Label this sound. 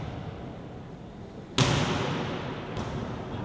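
volleyball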